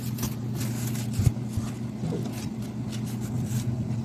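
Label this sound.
chick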